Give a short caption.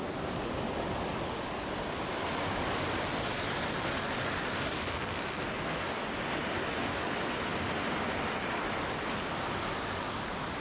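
Ocean surf washing and breaking against rocks below, with wind rumbling on the microphone.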